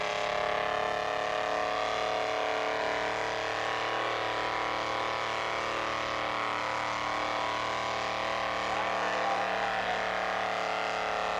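Engine of a pulling truck running hard at high, steady revs as it drags a weight sled down the pull track.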